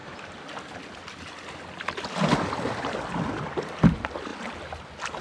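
A kayak paddled on fast-moving river water: paddle splashes and water washing past the hull, with two knocks about two and a half and four seconds in, the second the loudest.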